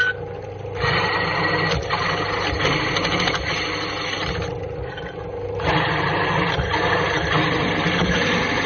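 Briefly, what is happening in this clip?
Drill press running, its step drill bit grinding through a metal guitar-pedal enclosure to bore control holes.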